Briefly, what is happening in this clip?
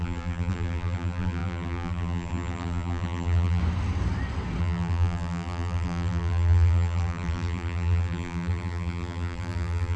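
Street ambience dominated by passing road traffic: a steady wash of vehicle noise with an uneven low rumble.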